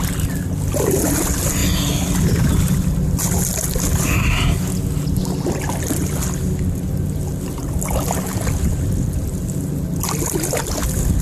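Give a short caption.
Kayak being paddled.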